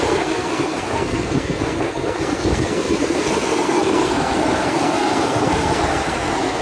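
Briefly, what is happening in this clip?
Rough surf breaking on the shore, a steady rushing noise, with wind buffeting the microphone.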